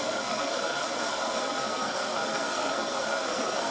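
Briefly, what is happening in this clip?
Steady background hiss with no distinct events.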